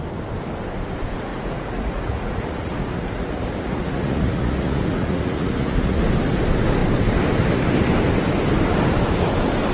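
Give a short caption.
Ocean surf on a sandy beach: the wash of breaking waves swelling and ebbing in two long surges, with some wind.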